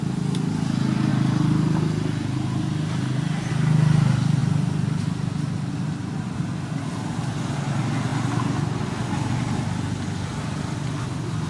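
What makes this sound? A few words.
road traffic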